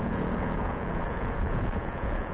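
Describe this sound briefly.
Riding on a motor scooter in traffic: loud, steady engine and road noise. The engine's hum shifts in pitch now and then.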